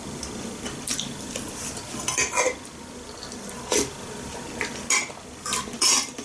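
A metal spoon clinking and scraping against a soup bowl during eating, several separate clinks a second or so apart.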